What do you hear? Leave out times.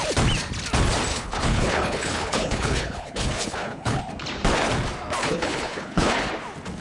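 A fusillade of handgun fire from several police officers, shots overlapping in a rapid, dense volley.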